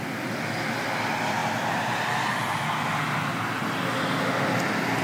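Steady rumble of distant motor noise, slowly growing louder.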